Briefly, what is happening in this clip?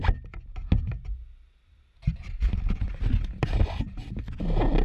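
Action camera handled against a wooden railing: irregular scraping and knocking of the housing on the wood.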